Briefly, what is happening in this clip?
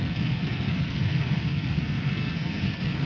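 A steady low rumbling drone with a hiss over it, running without change or break.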